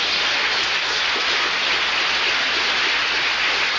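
Studio audience applauding steadily after a joke, a dense even clapping.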